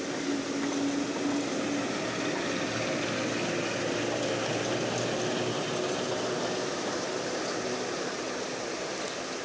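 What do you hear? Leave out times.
Train gathering speed.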